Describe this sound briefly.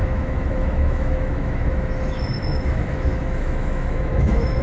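MTR M-Train electric multiple unit running through a tunnel and pulling into a station, heard from inside the car: a loud rumble of wheels and running gear with a steady whine from the traction equipment.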